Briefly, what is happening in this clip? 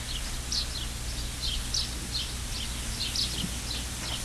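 Many short, high bird chirps repeating throughout over a steady low hum.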